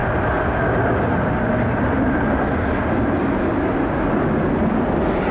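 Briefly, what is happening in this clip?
Boeing 717's two Rolls-Royce BR715 turbofan engines at takeoff thrust.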